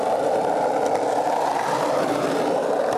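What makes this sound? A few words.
skateboard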